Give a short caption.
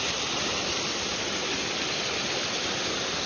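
Water rushing steadily: a small waterfall spilling over rocks and a shallow stream running over stones.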